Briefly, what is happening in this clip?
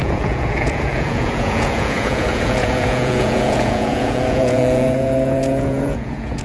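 Car engines on the move: a steady engine drone with road noise.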